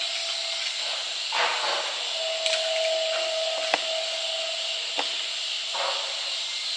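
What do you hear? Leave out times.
Outdoor ambience: a steady high hiss.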